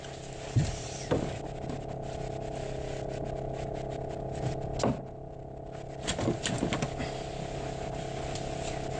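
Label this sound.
boat handling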